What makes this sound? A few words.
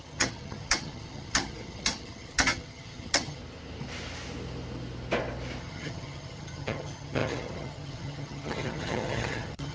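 trowel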